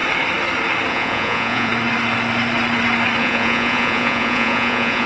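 Holmer Terra Variant 600 self-propelled slurry applicator running as it drives across the field, heard from inside its cab as an even, steady hum. A steady low tone comes in about one and a half seconds in and holds.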